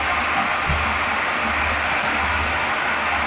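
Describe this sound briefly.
Computer mouse clicking.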